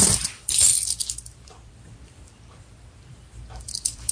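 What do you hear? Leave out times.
500-won coins clinking against one another as they are handled and sorted by hand.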